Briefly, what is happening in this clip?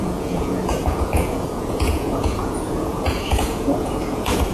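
Typing on a laptop keyboard: quiet, irregular key clicks with a few louder taps, over a steady low room hum.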